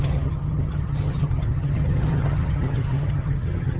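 Wind buffeting the microphone as a low, uneven rumble, swelling about halfway through, with faint voices behind it.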